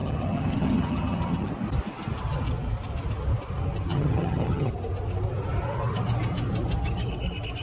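Outdoor ambience dominated by a steady low engine rumble from a vehicle, with a few short bird calls over it.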